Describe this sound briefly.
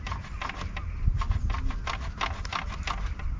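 Aerosol can of lubricating oil spraying in short hisses.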